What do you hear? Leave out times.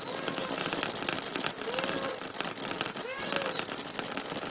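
Fermenter airlock bubbling over a steady hiss.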